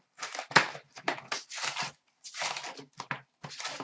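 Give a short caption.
Hockey card hobby box being opened by hand and its wrapped packs pulled out and stacked: rustling, crinkling and light tapping of cardboard and pack wrappers in quick, irregular bursts.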